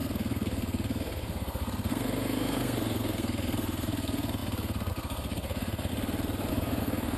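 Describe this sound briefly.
Suzuki DR650's single-cylinder four-stroke engine running on the move, heard from the bike itself. Its note rises and falls in several slow swells as the throttle is rolled on and off.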